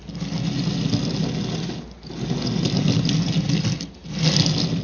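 Bandai TECS Edward toy engine rolled by hand along a wooden tabletop, its wheels and side rods giving a steady rumbling rattle. It goes in three pushes, with short breaks about two seconds in and about four seconds in.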